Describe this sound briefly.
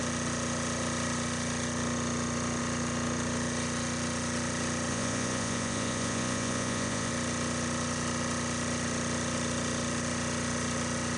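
AA Diesel air-cooled Yanmar-clone diesel generator running steadily under about 4500 watts of load, its engine speed set so the output sits close to 60 Hz. The engine note holds an even, unchanging pitch throughout.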